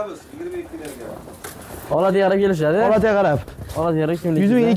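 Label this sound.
voice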